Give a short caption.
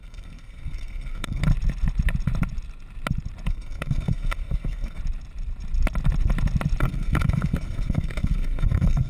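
Mountain bike descending a rough gravel and sand trail: a steady clatter and rattle of tyres, frame and chain over loose stones, over a low rumble of wind on the microphone.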